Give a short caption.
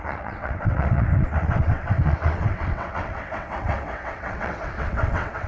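Steam locomotive no. 490,039 chuffing and hissing out of sight up the narrow-gauge line, growing gradually louder as it approaches.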